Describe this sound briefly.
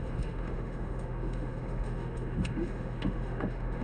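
Small boat's engine idling steadily, with scattered light clicks and knocks over it.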